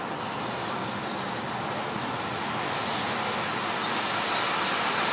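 Road traffic noise from a vehicle on the street, a steady rush that grows gradually louder as it approaches.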